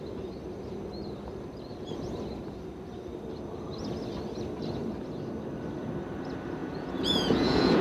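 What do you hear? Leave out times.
Outdoor roadside ambience.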